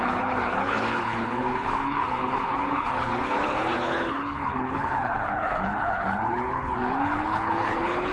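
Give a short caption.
Engine-swapped BMW E46 Compact drifting, heard from inside the cabin: the engine revs up and falls back over and over as it is held in the slide, with tyre squeal and skid noise from the sliding tyres.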